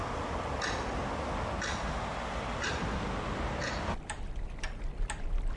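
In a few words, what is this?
clock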